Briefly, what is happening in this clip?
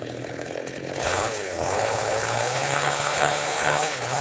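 New West 588 two-stroke chainsaw idling.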